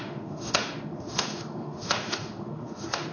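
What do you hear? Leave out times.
Kitchen knife slicing a cucumber on a plastic cutting board.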